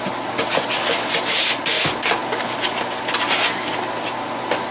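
Cardboard action-figure box and its plastic insert being handled: rustling and scraping with scattered light taps, loudest about one and a half to two seconds in.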